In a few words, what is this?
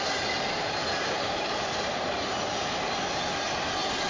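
freight train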